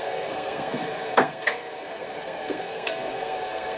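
Milling machine with a steady hum, with a few sharp metallic clicks and clinks over it.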